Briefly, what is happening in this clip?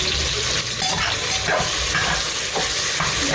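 Sliced onions frying with a steady sizzle in an open metal pressure cooker, a spatula stirring and scraping them against the pot in a run of strokes.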